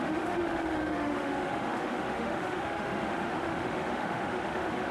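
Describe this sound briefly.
Mitsubishi Fuso 2PG-MP38FK city bus's diesel engine idling at a steady pitch, heard from inside the passenger cabin.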